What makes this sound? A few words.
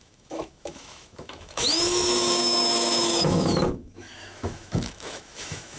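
drill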